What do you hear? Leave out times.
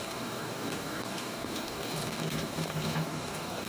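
Irregular sharp clicks and taps with some light scraping, from a small hand tool being worked along the glass edge of a window sash.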